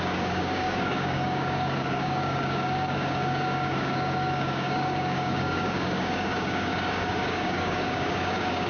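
John Deere 5075E tractor's three-cylinder diesel engine running steadily under load while pulling a disk harrow, with a steady whine over the engine note.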